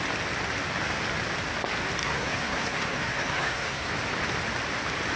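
Steady hiss of outdoor forest background noise, with one sharp tap about one and a half seconds in.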